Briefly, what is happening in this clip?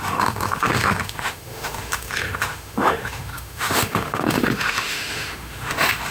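Plastic blister and cardboard backing of a marker package being worked open by hand: faint, irregular crinkling, crackling and small tearing sounds.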